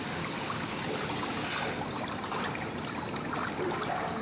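Steady rushing, water-like noise from the water jets of a pedicure footbath running, with a few faint clicks.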